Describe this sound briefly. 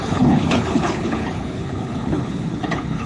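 Case CX80 zero-tail-swing excavator's diesel engine running steadily.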